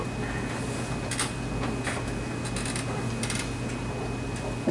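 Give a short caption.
Steady low hum with a faint high tone, broken by a few short clicks.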